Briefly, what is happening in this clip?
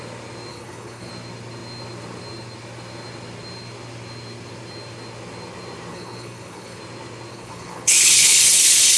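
Rubber dispersion kneader running with a steady low hum.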